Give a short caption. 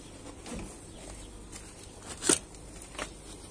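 Wooden beehive being opened and handled: scattered sharp knocks.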